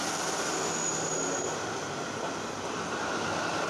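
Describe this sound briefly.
Kominato Railway KiHa 200 diesel railcar pulling out and passing close by: engine running under power and wheels rolling on the rails, growing louder as it comes past.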